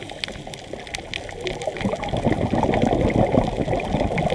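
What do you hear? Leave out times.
Underwater sound heard through a camera housing on a night scuba dive: a muffled, steady rush of water.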